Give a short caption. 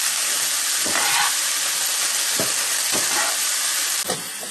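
Chopped onion, tomato, cashews and garlic sizzling in hot oil in a non-stick frying pan.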